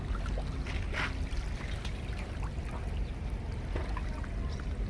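Outdoor ambience: a steady low rumble with scattered faint clicks, and a faint steady hum that stops about one and a half seconds in.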